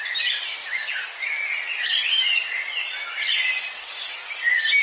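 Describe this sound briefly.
A chorus of small birds chirping and singing, many short high calls and trills overlapping one another.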